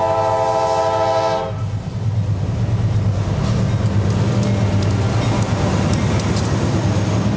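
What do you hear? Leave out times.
Diesel freight locomotive air horn.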